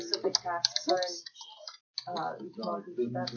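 A person talking quietly in words too unclear to make out, over the clicks of typing on a computer keyboard, with a short pause about halfway.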